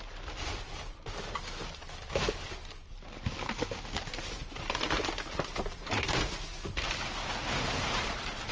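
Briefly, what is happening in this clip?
Plastic garbage bags crinkling and rustling as they are pulled about and shifted by gloved hands in a dumpster, with scattered knocks from trash being moved.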